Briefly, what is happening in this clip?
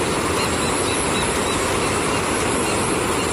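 Steady outdoor rush of the flood-swollen Teesta river's fast-moving water mixed with wind, with faint short high bird calls scattered through it.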